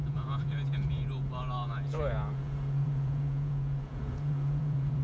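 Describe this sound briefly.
Acura RSX Type S (DC5) K20A 2.0-litre four-cylinder with an aftermarket exhaust, heard from inside the cabin while driving.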